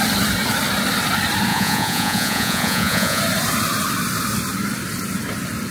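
A motor vehicle's engine running steadily, slowly fading away over the last couple of seconds.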